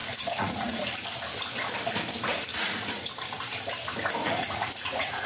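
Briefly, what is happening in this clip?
Water running steadily from a tap into a sink, with faint voices in the background.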